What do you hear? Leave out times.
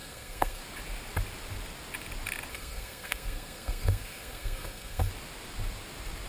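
Walking noise picked up by a body-worn camera.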